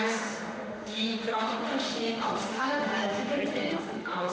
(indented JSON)
{
  "title": "Parco Regionale di Porto Conte, Alghero Sassari, Italy - Neptune's Grotto",
  "date": "2005-07-07 22:05:00",
  "description": "One afternoon we took the 600 and something steps down the side of a cliff to visit Grotta di Nettuno, a beautiful but crowded cave. I hoped to get some recordings of natural reverb but instead recorded The Cave MC who walked around with a wireless mic and detailed the history.",
  "latitude": "40.56",
  "longitude": "8.16",
  "altitude": "2",
  "timezone": "Europe/Rome"
}